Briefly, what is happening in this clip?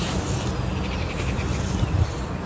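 Outdoor ambience: faint bird chirps now and then over a steady low hum.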